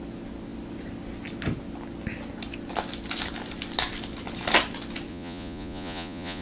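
Foil trading-card pack wrapper being crinkled and torn open by hand. A string of sharp crackles starts about one and a half seconds in and is loudest in the middle.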